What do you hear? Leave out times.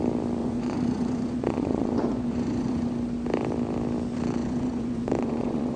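Persian kitten purring quietly and continuously, a contented purr as it is brushed.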